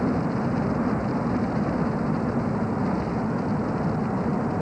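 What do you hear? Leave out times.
Steady drone of a car driving along a paved road: engine and tyre noise picked up from the moving car, even throughout.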